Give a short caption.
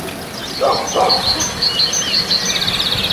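Outdoor ambience.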